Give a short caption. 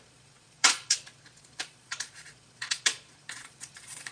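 Stiff clear plastic clamshell package crackling and clicking as it is flexed and pried at by hand.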